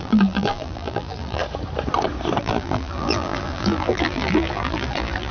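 Scattered light clicks and taps of a plastic water bottle and purifier pen being handled, irregular and a few each second.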